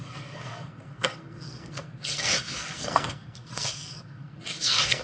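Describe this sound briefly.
Paper pages of a book being turned by hand.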